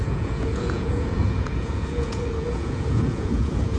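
V set intercity electric train running along the line, heard from an open window of one of its carriages: a steady, loud rumble of wheels on rails mixed with rushing air, with a faint steady hum and a few light clicks.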